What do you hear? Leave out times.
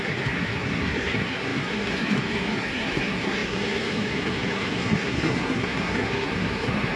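5-inch gauge miniature train running along the track: a steady rumble of small wheels on the rails, with a few sharp clicks scattered through it.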